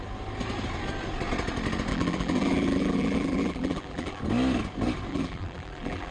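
Dirt bike engine revving up and down while ridden over a rough trail, heard close from a camera mounted on the bike.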